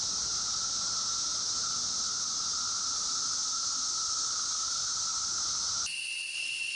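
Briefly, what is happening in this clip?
Loud chorus of periodical cicadas.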